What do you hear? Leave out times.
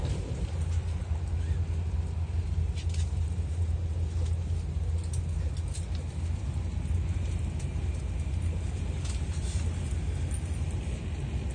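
Steady low rumble of a passenger train running at speed, heard inside the carriage, with faint scattered clicks.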